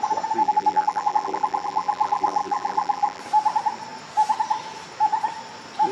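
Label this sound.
bird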